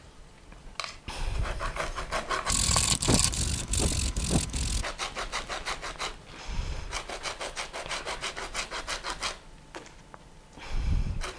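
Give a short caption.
Orange peel being grated on a flat stainless-steel hand grater: fast rasping strokes in runs broken by short pauses, with a few dull knocks along the way.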